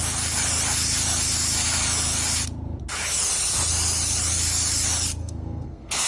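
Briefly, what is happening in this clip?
Airbrush spraying a coat of grey surfacer primer onto a small model part: a hiss in long bursts, with a low hum under it, broken by short pauses as the trigger is released.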